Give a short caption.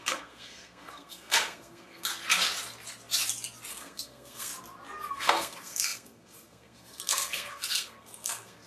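Potato chips crunching and crackling as they are bitten from bowls and chewed, in irregular sharp crunches throughout.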